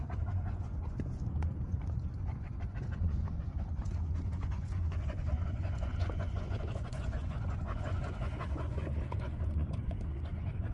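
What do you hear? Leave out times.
Dogs panting steadily and rapidly, hot and thirsty from playing.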